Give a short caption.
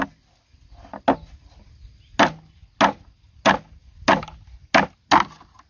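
Machete chopping into a bamboo pole.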